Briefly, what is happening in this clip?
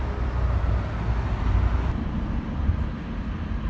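Outdoor street ambience.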